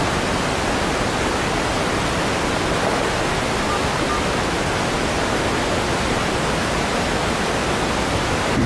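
Steady, even hiss with little low end and no engine note, broken only by a short faint knock about eight and a half seconds in.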